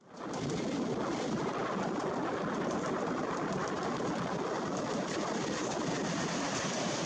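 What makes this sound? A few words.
jet airliner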